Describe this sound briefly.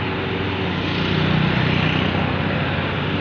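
Komatsu PC200 hydraulic excavator's diesel engine running steadily under load as the machine digs and moves soil.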